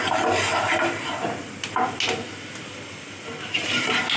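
Fennel seeds crackling in hot oil in a kadai: scattered light pops and ticks that die down for about a second midway. Near the end a wooden spatula stirs them, with more clicks.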